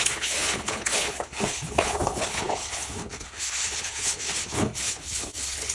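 A hand rubbing and smoothing clear adhesive shelf paper down onto paper while its backing is peeled back: a faint, irregular papery rubbing and scraping.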